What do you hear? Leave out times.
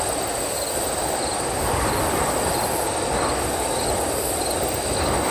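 Designed night-time sci-fi ambience.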